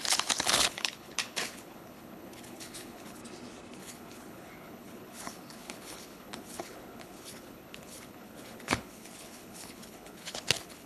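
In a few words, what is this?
card pack wrapper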